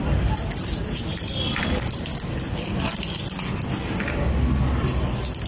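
Old copper winding coils and their paper slot insulation being pulled out of an electric churner motor's stator with pliers, as the stator is stripped for rewinding: a string of irregular scratchy clicks and crinkles.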